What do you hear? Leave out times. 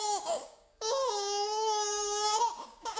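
Five-month-old baby squealing with delight.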